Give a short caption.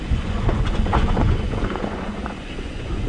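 Mountain bike riding fast down a rocky dirt trail: tyres rumbling over dirt and stones while the bike's chain and parts rattle and clatter, with a couple of brief brake squeals.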